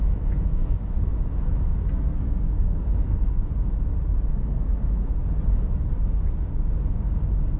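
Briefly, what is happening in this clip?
Steady low rumble of a Scania S450 lorry's 13-litre straight-six diesel, with tyre and road noise, heard from inside the cab while cruising.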